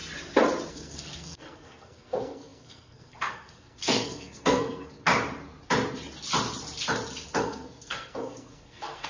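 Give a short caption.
Wet splashing and slapping as sheep meat and offal are handled and washed in a bucket of water.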